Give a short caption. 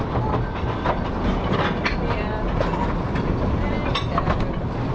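Narrow-gauge passenger train running along the line, heard from aboard the coach: a steady rumble from the running gear with irregular sharp clicks and clacks from the wheels on the track.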